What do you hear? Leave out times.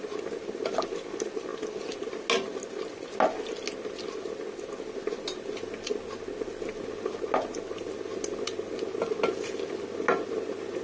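Wooden spoon stirring chicken in cream sauce in a stainless steel pot, with scattered knocks and clicks against the pot's side.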